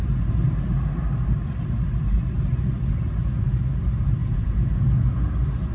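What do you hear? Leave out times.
Freight train of autorack cars rolling past, its wheels on the rails making a steady low rumble.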